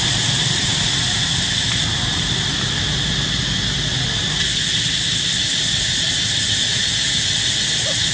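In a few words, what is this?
engine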